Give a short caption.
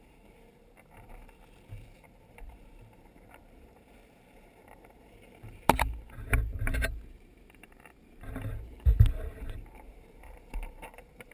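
Longboard wheels rolling over rough asphalt, a steady rushing noise with wind buffeting the microphone in gusts.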